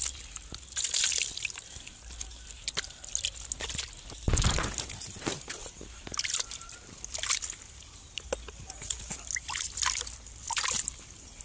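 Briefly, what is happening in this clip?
Hands working wet pieces of raw monitor lizard meat, giving irregular short squelches and rustles against a plastic basket and leaves.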